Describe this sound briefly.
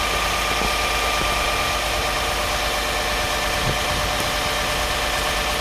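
PACCAR PX-8 8.3-litre diesel engine of a 2012 Peterbilt 337 idling steadily while it drives the hydraulic crane, which is unfolded and raised.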